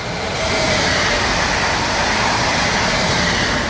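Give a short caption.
Electric multiple unit passing through a station.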